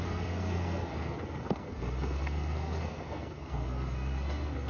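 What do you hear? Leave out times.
Heavy earthmoving machinery's diesel engine running.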